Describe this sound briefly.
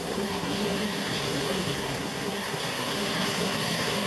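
Passenger coaches of a locomotive-hauled train rolling past at low speed.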